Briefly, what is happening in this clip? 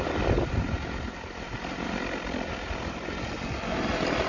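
Rotors of a DJI Agras T20P agricultural spraying drone running with a steady, many-toned hum.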